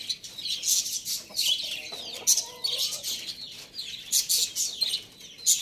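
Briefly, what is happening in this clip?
Chickens clucking low, mixed with a dense stream of short, high-pitched chirps.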